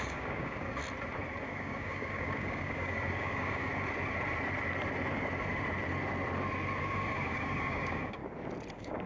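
Honda CBR600 F2 motorcycle's inline-four engine running at speed under steady wind rush, recorded from on board the bike. About eight seconds in, the engine note and wind noise drop away sharply.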